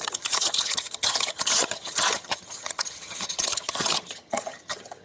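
A trading-card pack wrapper being torn open and crumpled by hand: a dense crinkling and crackling that thins out near the end.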